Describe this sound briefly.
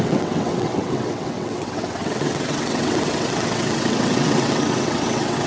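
Quad bike engine running while the bike is ridden along.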